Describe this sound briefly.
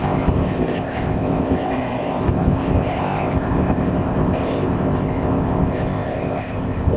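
2003 Yamaha YZ125's two-stroke single-cylinder engine heard on board while riding motocross.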